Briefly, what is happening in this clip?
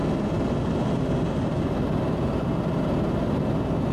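Helicopter in flight heard from inside the cabin: a steady, loud engine and rotor drone with a regular low rotor beat and a faint steady whine over it.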